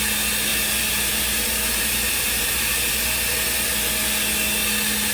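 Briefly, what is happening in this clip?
Thermwood CNC router's spindle running steadily while its head machines a block: a constant high-speed whine with several steady tones over a hiss, unbroken throughout.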